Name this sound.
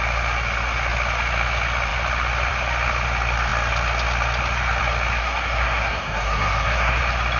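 tractor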